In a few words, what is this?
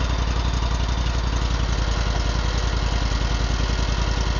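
lawn mower engine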